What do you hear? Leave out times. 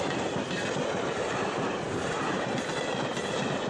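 Container freight train hauled by a DB Class 189 electric locomotive passing close at speed: a loud, dense clatter of wagon wheels over the rail joints.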